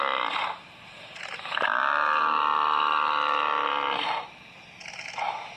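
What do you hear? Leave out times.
Cape buffalo bellowing in distress under a lion's bite: two long, drawn-out calls.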